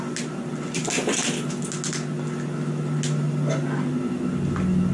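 Hands handling a plastic Plus-Plus tube and its small plastic pieces and packaging: a cluster of sharp clicks and crinkles about a second in, a few more around two and three seconds, over a steady low hum.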